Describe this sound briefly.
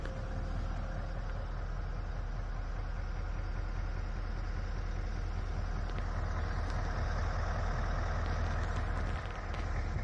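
A 590-horsepower Scania truck's diesel engine idling steadily, heard from inside the cab.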